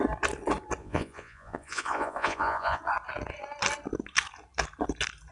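A person chewing a mouthful of rice, fish and omelette eaten by hand, close to a clip-on microphone, with many irregular wet clicks and lip smacks.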